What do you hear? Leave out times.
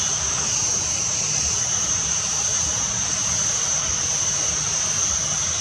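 Steady high-pitched insect drone from the forest, unbroken throughout.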